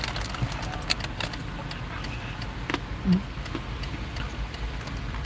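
Low steady rumble of a car heard from inside its cabin, with several light clicks and ticks, most of them in the first second and a half.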